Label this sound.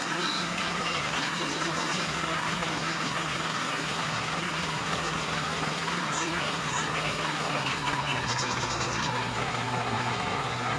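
engine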